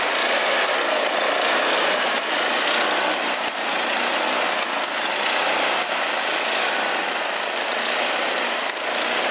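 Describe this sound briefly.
Gasoline two-stage snowblower running steadily under load as it clears snow, its engine and auger working continuously.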